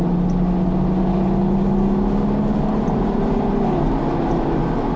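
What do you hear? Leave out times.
A 2012 Porsche Cayman R's flat-six engine, heard from inside the car while it is driven hard on a race track. The engine note climbs in pitch several times as the car accelerates, over a steady low rumble of wind and road noise.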